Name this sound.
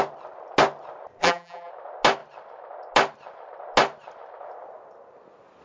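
pistol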